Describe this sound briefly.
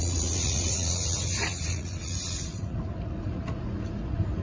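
Steady high hiss of air escaping from a punctured tubeless car tyre while a rope plug is pushed in with the insertion tool.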